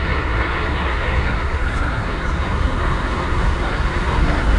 Dabu, Baozhong Township - Firecrackers and fireworks
Firecrackers and fireworks, sound of birds, Helicopter, Traffic sound
Baozhong Township, Yunlin County, Taiwan, 1 March 2017, 15:26